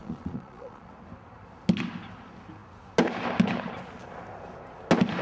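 A Legend 500-gram consumer fireworks cake, Expendables, firing: three sharp reports about two, three and five seconds in, the later ones followed by crackling.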